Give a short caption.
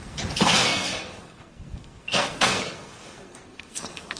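Knife slicing through fat and meat on a camel carcass, in irregular scraping, tearing strokes.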